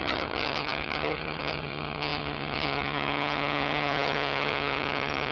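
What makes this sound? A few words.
tractor engine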